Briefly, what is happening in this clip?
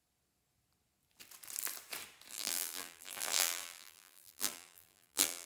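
Thick, lumpy slime being squeezed, stretched and kneaded by hand, giving repeated squishing and sharp clicking sounds.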